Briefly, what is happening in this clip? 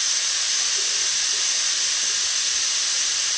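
A steady, loud hiss that holds unchanged throughout.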